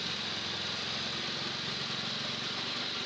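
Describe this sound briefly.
6 HP Tecumseh H-60 single-cylinder engine of a 1967 Wheel Horse Lawn Ranger running steadily, powering a 32-inch snowthrower through shallow snow, with a steady hiss over the engine note.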